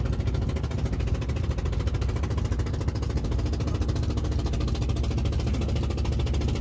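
Robin 13-horsepower engine of a small wooden outrigger boat running steadily under way, an even, fast firing beat that holds the same pace throughout.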